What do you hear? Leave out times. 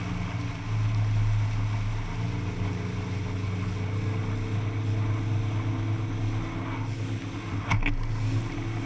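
Motorboat engine running under way, with water rushing along the hull.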